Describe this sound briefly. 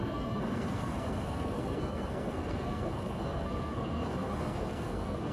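Metra Electric commuter train pulling out below, a steady rumble of wheels and running gear with several high-pitched tones held over it.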